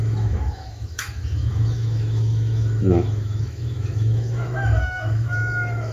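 A rooster crowing once, faintly, near the end, over a steady low hum. A single sharp click about a second in.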